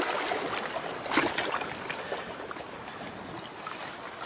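Small sea waves lapping and trickling against the rocks of a stone causeway, a little louder near the start and again about one and a half seconds in, then settling.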